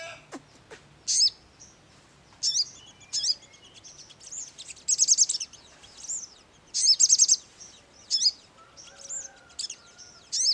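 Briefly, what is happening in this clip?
Male olive-backed sunbird (sogon) singing in bursts.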